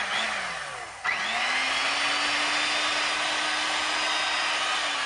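Corded circular saw motor switched on: it starts with a click about one and a half seconds in, spins up to a steady whine, runs for about four seconds and begins to wind down near the end. It runs smoothly, with no squeaks and nothing sounding off inside the motor.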